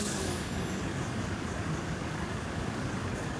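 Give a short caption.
Road traffic rumbling steadily.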